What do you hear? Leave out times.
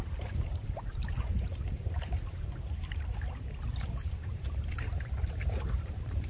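Wind buffeting the microphone in a steady low rumble out on open lake water from a canoe, with small scattered splashes and drips of water around the boat.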